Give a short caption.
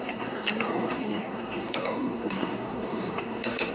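Chewing and mouth sounds of a person eating fried noodles and egg.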